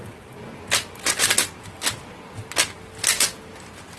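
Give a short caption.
QiYi Wushuang 5x5 speedcube being turned fast by hand: quick runs of plastic clicking and clacking as its layers snap round, in irregular bursts with short pauses between.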